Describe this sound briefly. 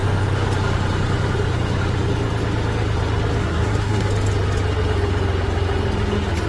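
Diesel engine of heavy machinery running steadily.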